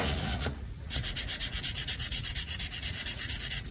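Felt-tip marker coloring in a square on a paper card: a couple of short scratches, then quick, even back-and-forth strokes, about nine a second, faint.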